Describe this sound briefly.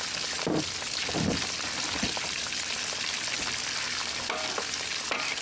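Top cowling of a Yamaha 90 hp four-stroke outboard being set down onto the engine and latched.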